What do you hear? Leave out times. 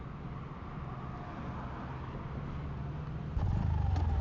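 Motorcycle engine idling with a steady low rumble.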